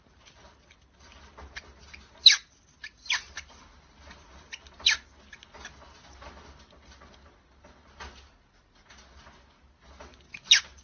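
Cockatiel giving several short, sharp chirps, each sweeping down in pitch, with the loudest a few seconds in and near the end, over faint scratching and rustling.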